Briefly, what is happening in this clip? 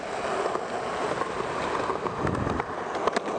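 Skateboard wheels rolling on concrete, broken by repeated sharp clacks of the board's tail popping and the board landing.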